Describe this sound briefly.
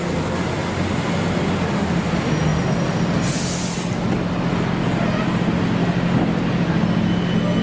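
Siemens Combino low-floor tram running slowly past close by on street track, a steady low hum of motors and wheels on rail.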